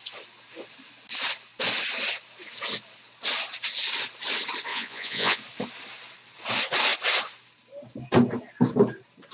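Bubble wrap being handled and crumpled, a series of short, irregular hissing rustles, with a few duller knocks near the end.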